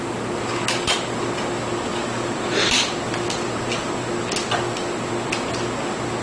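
Irregular small clicks and taps of plastic laptop parts being handled, the sharpest about two and a half seconds in, as the display assembly is fitted and its wires are routed through the hinge.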